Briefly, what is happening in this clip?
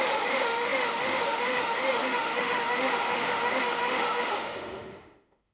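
Blendtec blender running its preset juice cycle, blending soaked cashews and water into cashew cream.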